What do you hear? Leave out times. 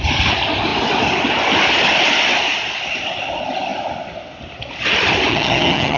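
Small waves breaking and washing up a sandy beach.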